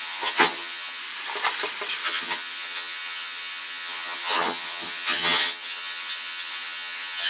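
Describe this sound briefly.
Small metal camping gear handled by hand: a folding brass lantern and a folding stainless steel stove clicking and clinking as they are folded and set up. A steady hiss carries on underneath.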